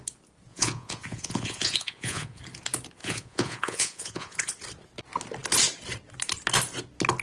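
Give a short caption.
Hands pressing, poking and pulling a large sheet of clear slime: a dense run of sticky crackles, pops and clicks as it is squeezed and stretched, with short lulls.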